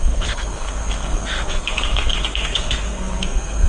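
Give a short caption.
Typing on a computer keyboard in runs of quick keystrokes with short pauses between, over a steady low hum.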